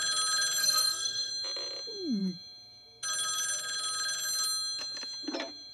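Desk telephone ringing with a trilling bell, two rings of about a second and a half with a pause between. A short falling tone sounds between the rings, and a brief clunk comes near the end as the handset is lifted.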